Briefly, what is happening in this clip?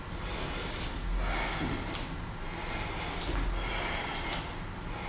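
A woman breathing hard with short exhales while doing alternating forward lunges.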